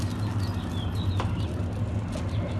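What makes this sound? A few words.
background hum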